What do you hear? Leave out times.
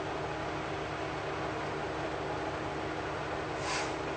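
Fire engine's diesel engine idling with a steady low drone.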